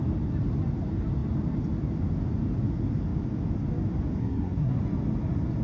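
Steady low rumble of an airliner's engines and rushing air, heard from inside the passenger cabin during descent.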